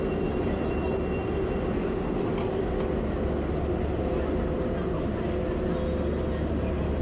West 45th Street, W 46th St, New York, NY, United States - Max Neuhaus’ Times Square Sound Installation
Max Neuhaus sound installation in Times Square.
Humming, sounds of tourists and the subway.
Zoom h6
28 August, 01:27